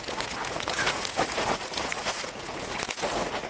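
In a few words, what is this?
snowboard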